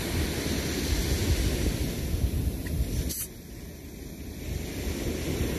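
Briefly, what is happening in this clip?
Steady rushing noise of wind on the microphone and sea surf, heaviest in the low rumble.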